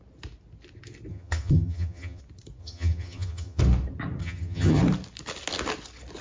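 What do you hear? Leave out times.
Clear plastic shrink wrap being cut and peeled off an album box.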